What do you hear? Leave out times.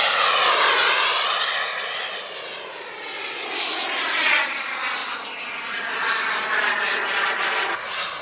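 Turbine jet engine of a radio-controlled F-4 Phantom model in flight, a steady rushing whine that swells and fades as the jet makes passes.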